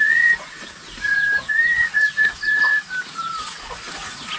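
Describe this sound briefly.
Chickens calling and clucking: a steady run of short, held calls that step up and down in pitch, mixed with clucks.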